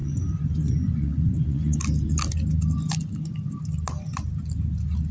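A beagle chewing and gnawing a raw chicken breast bone, with a run of sharp crunches and cracks in the middle as the bone gives way. A steady low hum runs underneath.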